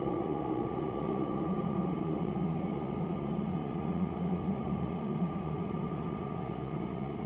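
Cabin noise of the Batara Kresna diesel railbus running slowly into a station: a steady engine and running drone with a constant thin whine above it.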